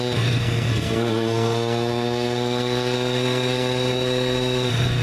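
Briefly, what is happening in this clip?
2012 Triumph Street Triple 675R's inline three-cylinder engine through an aftermarket MASS exhaust, heard onboard, pulling up through the revs under throttle.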